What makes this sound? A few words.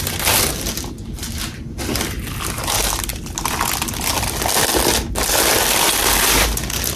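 plastic packaging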